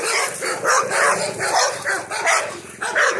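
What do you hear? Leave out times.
Several dogs barking again and again, with loud handling and movement noise around them.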